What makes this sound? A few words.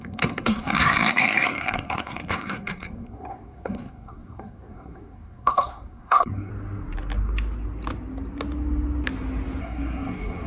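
can opening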